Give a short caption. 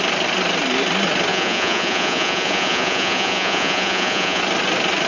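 Vehicle engine idling steadily, a continuous drone with no separate events standing out.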